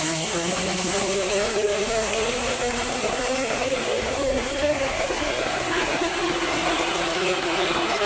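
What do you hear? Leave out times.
Moscow metro 81-717.5 train pulling out and accelerating away. Its traction motors whine in several tones that rise steadily in pitch over the rumble of the wheels.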